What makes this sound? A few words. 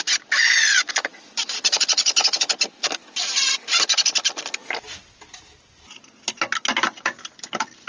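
impact driver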